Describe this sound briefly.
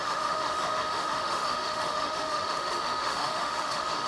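Milling machine with a shell cutter taking a 25-thousandths pass across a steel steering arm: a steady cutting noise with a constant two-pitched whine. The cut is running smoothly and leaving a good finish.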